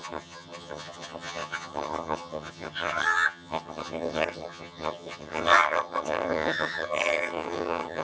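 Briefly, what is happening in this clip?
A flock of chickens, hens and roosters, clucking and calling while they feed, with many quick taps of beaks pecking grain from the trough.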